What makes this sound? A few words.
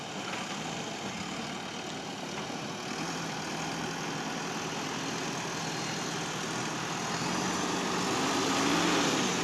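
backhoe loader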